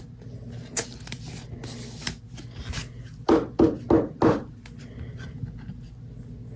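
A trading card being slipped into a plastic sleeve and rigid top loader: soft rustling and small clicks, then four quick, loud knocks about a third of a second apart about halfway through, the top loader being tapped on the table to seat the card.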